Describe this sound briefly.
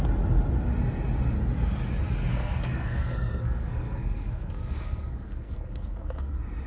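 Car interior road and engine rumble while driving.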